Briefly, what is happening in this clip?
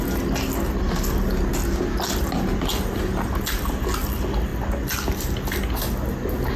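Close-miked eating sounds of chicken biryani eaten by hand: wet chewing and lip smacking with many sharp mouth clicks, and a hand squishing and scooping the rice.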